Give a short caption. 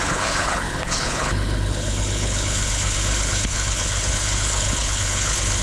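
2008 Lexus IS350's 2GR-FSE V6 idling steadily, run to warm the transmission fluid up to temperature for a fluid-level check.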